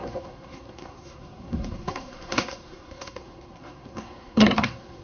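Scattered knocks and clicks of a metal trading-card box tin being handled on a desk, with a louder knock near the end.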